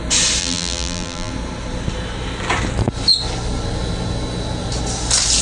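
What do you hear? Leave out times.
Railcar toilet flush cycle in an M7 commuter car's restroom.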